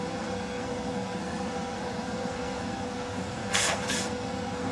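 A steady low hum with a constant tone, from equipment in the room. About four seconds in, two short hissing puffs come close together.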